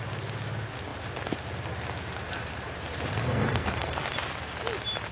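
Side-by-side UTV engine running at low speed, swelling briefly about three and a half seconds in, with scattered crackling and clicking over it.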